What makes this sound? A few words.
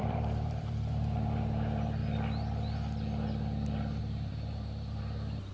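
vehicle engine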